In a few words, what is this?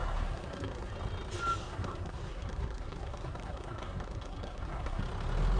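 diesel engine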